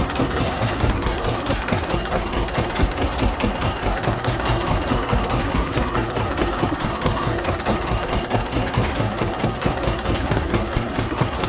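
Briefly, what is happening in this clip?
John Deere A tractor's two-cylinder engine running with an even, slow popping beat, on a freshly rebuilt carburetor with new jets and drilled-out passages.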